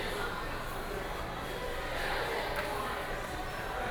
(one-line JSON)
{"title": "Eslite Bookstore, Sec., Xinsheng S. Rd. - Stairwell", "date": "2013-08-07 20:06:00", "description": "inside the Bookstore, Stairwell, Sony PCM D50 + Soundman OKM II", "latitude": "25.02", "longitude": "121.53", "altitude": "19", "timezone": "Asia/Taipei"}